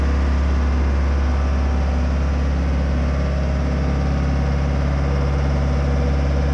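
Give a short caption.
Engine of a boatyard travel hoist running steadily.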